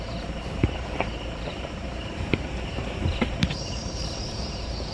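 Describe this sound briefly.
Insects chirring steadily.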